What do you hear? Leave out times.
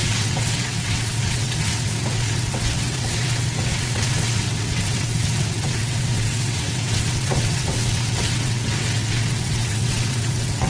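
Sliced meat sizzling and frying in a non-stick frying pan on a gas burner, stirred with a wooden spatula that now and then gives small clicks against the pan.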